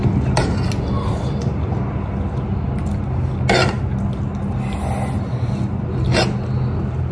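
A few short clinks of a metal serving spoon on the dishware: three knocks, the loudest about three and a half seconds in. A steady low hum runs underneath.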